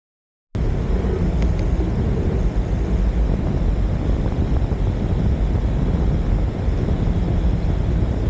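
Steady wind noise buffeting the microphone of a camera riding along on a moving bicycle, heaviest in the low end. It starts abruptly about half a second in, after silence.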